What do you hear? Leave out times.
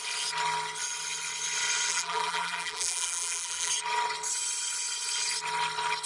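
Drill press running with a Forstner bit, boring repeated overlapping holes into cherry wood to hollow out a case.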